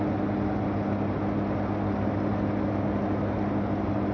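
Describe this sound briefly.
Class 45 diesel-electric locomotive's Sulzer twin-bank 12-cylinder diesel engine idling, heard close beside the engine room as a loud, steady drone with an even hum.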